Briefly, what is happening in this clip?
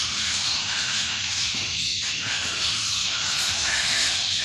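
Dense, continuous chatter of a large flock of birds calling as they gather to roost in trees at dusk.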